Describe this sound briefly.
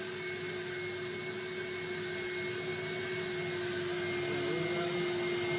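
Vacuum motor of a portable hot-water carpet extraction machine running steadily with a constant whine.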